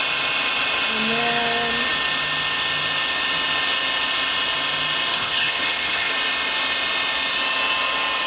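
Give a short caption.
1999 Star SV-20 CNC Swiss lathe running under power, its spindles giving a steady high-pitched whine made of several tones held level.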